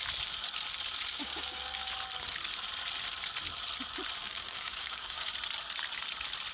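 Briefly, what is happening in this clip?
A jet of milky liquid splashing steadily onto muddy ground, with a continuous hissing spatter.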